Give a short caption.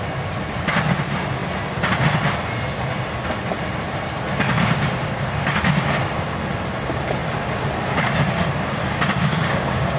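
A Norfolk Southern freight train's cars rolling past over a steady rumble.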